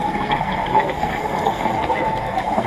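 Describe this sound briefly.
Underwater scuba-diving sound.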